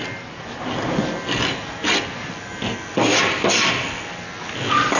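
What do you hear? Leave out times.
Scattered short rubbing strokes of a grooming brush and comb through a Shih Tzu's coat, mixed with light tool clicks.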